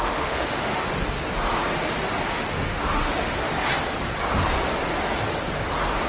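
A steady rushing hiss, with faint soft swells about every two seconds.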